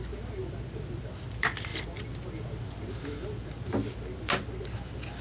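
Trading cards being handled on a table: two sharp taps, about three seconds apart, with a lighter tap just before the second.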